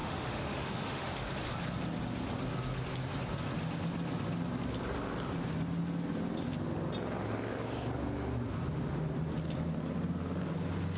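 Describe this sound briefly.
Street traffic: vehicles running and passing.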